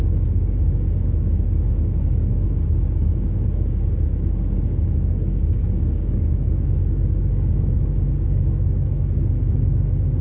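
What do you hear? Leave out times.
Engine of a moving road vehicle running steadily under a heavy low rumble of wind and road noise.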